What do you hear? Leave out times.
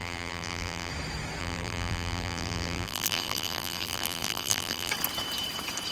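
Shallow forest river flowing.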